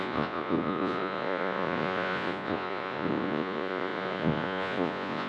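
Prodrive Subaru Impreza N11's turbocharged 1994 cc flat-four boxer engine pulling hard in the cabin of the rally car, its pitch climbing over the first two seconds or so, with engine and road noise throughout and one sharp knock about four and a half seconds in.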